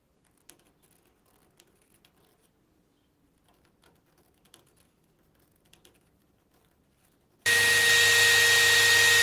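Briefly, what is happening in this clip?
A few faint handling clicks.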